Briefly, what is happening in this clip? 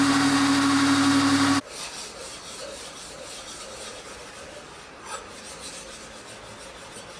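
Belt grinder running with a steel blade held against the belt.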